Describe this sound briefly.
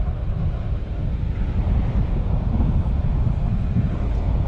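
Ram Power Wagon pickup driving along a dirt and gravel track: a steady low rumble of engine and tyres on the gravel.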